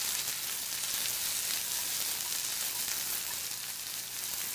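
Diced Yukon gold potatoes and onions frying in bacon fat in a cast iron skillet: a steady, loud sizzle.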